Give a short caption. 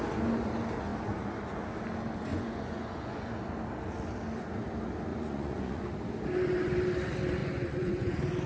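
Road traffic passing on a highway.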